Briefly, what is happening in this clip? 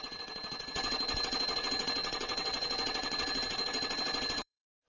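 Mechanical twin-bell alarm clock ringing: a fast, steady rattle of the hammer on the metal bells.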